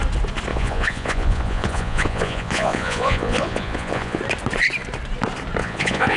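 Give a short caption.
Pickup basketball on an outdoor court: a ball bouncing on asphalt and scattered short knocks of play, under players' distant voices and shouts.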